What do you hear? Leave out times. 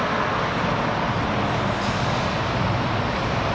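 Scania R730's 16-litre V8 diesel truck engine running as the truck drives through a junction and away, over steady road and traffic noise.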